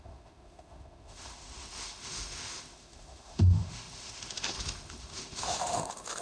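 Rustling and handling noises with one dull thump about three and a half seconds in, over a faint steady hum; the sound cuts off abruptly near the end.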